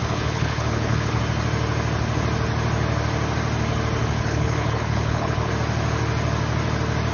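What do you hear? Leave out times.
Gasoline engine of a mobile car-scrap baler running steadily as it drives the hydraulic grab and press.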